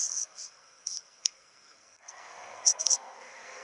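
A few faint, short rustles and one sharp click, like light handling noise.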